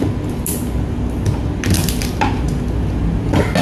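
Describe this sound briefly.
Steamed mud crab shell being cracked and pulled apart by hand over a plate: a series of about five sharp cracks and clicks.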